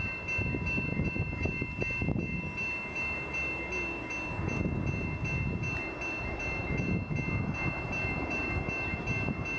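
Level-crossing bell ringing at about two strokes a second with a steady ringing tone, over the low rumble of a Bombardier MR-90 electric multiple unit moving slowly toward the crossing.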